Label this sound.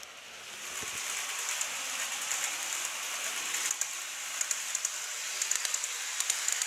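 model train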